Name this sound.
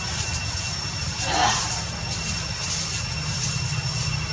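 background rumble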